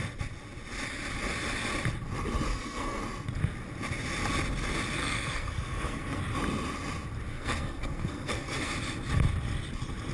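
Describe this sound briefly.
Snowboard sliding and carving down firm spring snow, the edge scraping and hissing on the snow in swells with each turn, with a few sharp knocks from bumps in the run.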